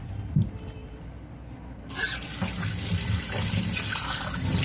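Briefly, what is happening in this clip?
Tap water running into a stainless steel sink, with recurring splashes as water is cupped in the hands and rubbed over the face.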